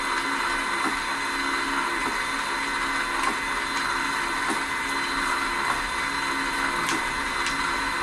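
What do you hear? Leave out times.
Zebra GK420d direct thermal label printer running continuously as it feeds out a strip of labels.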